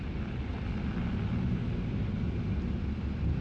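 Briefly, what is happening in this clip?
Double-decker buses idling and moving off on a wet road: low engine rumble over the hiss of wet tarmac.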